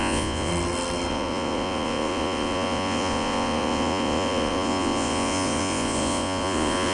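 Chicago Electric bench chainsaw chain sharpener's motor and grinding wheel running at a steady speed with a constant whine. The wheel grinds a chain tooth briefly right at the start.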